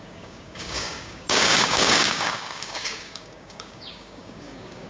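A skeet shotgun shot about one and a half seconds in, loud and sharp, with a ringing tail that lasts about a second.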